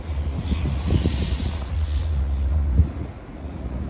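Outdoor town-centre ambience: a steady low rumble with a faint hiss above it, broken by a few soft knocks and one sharper knock about three seconds in.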